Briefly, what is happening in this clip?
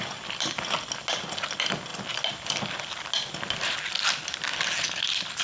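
A wooden spoon stirring Manila clams in boiling soup in a glass pot.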